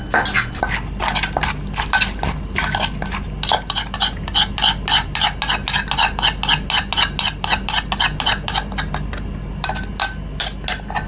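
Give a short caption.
Wooden pestle and metal spoon knocking and clinking in a clay mortar as spicy Thai cucumber salad is pounded and turned.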